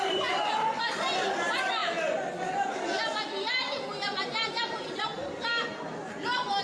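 A woman's speech amplified through a microphone and PA system in a large hall, with crowd chatter underneath.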